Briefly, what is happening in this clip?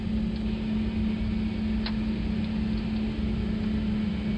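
Steady drone heard on the flight deck of an Airbus A321neo as its engines run up to idle.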